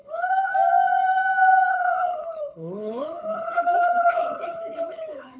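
Women ululating in the Bengali 'ulu' manner, the auspicious cry given at a blessing. Two long trilled calls of about two and a half seconds each; several voices overlap in the second.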